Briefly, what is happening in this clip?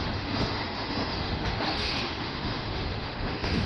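Freight train of flatcars carrying highway trailers rolling past close by: a steady loud rumble of steel wheels on rail, with the clickety-clack of wheels striking rail joints.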